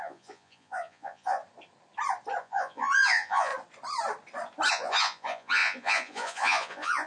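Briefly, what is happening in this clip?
A litter of three-week-old Entlebucher Mountain Dog puppies squealing and whining in many short, overlapping calls, some sliding up and down in pitch.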